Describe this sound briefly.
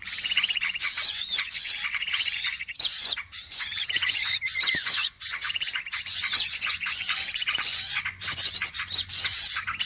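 A dense, unbroken chorus of many small songbirds chirping and twittering at once, short high notes overlapping without pause. It is a bird-lure (pikat) recording of noisy small birds, the kind played to draw wild birds in.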